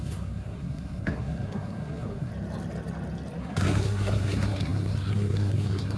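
Boat engine running slowly with water gurgling and lapping, the engine getting louder about three and a half seconds in.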